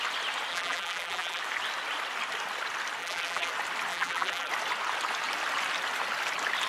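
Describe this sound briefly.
Steady rushing of flowing water, like a stream or river running, with no change in level.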